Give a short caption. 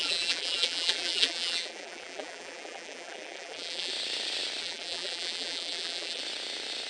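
Lego Technic 8294 excavator's electric motor and plastic gear train whirring as the arm moves.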